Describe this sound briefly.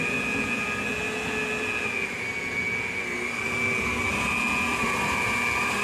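Electric hand mixer beating icing of confectioner's sugar and milk, its motor giving a steady whine.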